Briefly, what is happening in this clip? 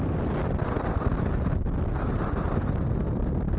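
Airflow buffeting the camera microphone of a tandem paraglider in flight: a loud, steady, fluttering rush, with a few brief dips.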